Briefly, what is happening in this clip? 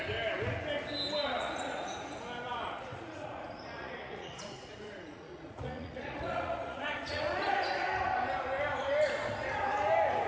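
Indoor basketball game in a large gymnasium: the ball bouncing on the hardwood court and players and spectators talking and calling out, with an echo from the hall.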